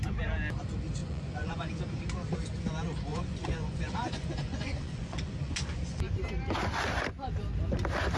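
Steady low rumble of an Airbus A319's cabin before departure, with passengers talking in the background. A few louder, brief bursts come about six and a half and eight seconds in.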